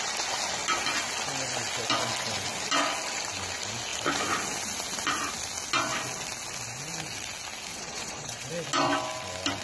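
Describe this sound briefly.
Hash browns sizzling on a steel plow-disc cooker while a metal spatula stirs them.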